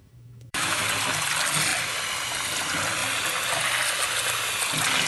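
Water pouring in a stream into a black frying pan, splashing in the pan. It starts suddenly about half a second in.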